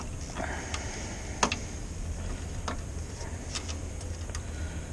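Irregular sharp plastic clicks and taps from hands working a truck's EVAP canister vent valve solenoid and its electrical connector, over a steady low hum.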